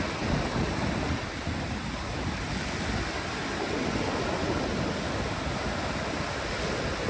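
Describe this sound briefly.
Surf washing onto the beach in a steady hiss, with wind buffeting the microphone in low rumbling gusts.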